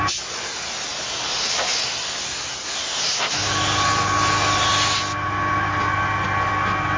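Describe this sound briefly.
Airbrush spraying paint.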